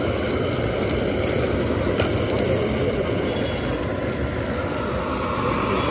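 Steady roar of a gas burner under a steel frying pan, with eggs sizzling in the hot oil.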